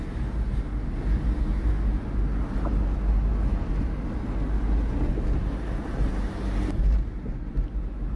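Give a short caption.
Car cabin noise while driving: a steady low rumble of engine and road.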